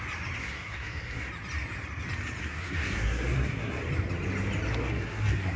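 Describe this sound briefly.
A large flock of birds calling all at once from the trees, a dense continuous din of chirps and calls, over a low rumble.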